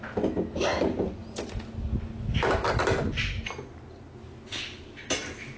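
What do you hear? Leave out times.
Clicks and metal knocks of a Breville espresso machine's portafilter being handled and locked into the group head, with a few short squeals in between.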